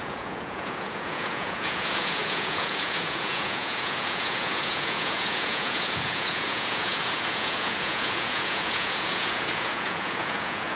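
Heavy rain pouring onto standing floodwater, a steady dense hiss that grows heavier about one and a half seconds in.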